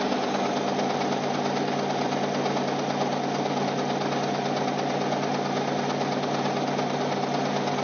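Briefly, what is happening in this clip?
Tractor-PTO wood chipper driven by an electric tractor's motor, running steadily under load with a loud hum and whir.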